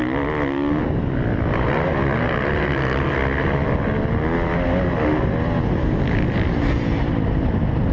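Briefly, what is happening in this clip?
Motocross dirt bike engine heard close up from an onboard camera, its pitch rising and falling over and over as the rider works the throttle and gears around the track.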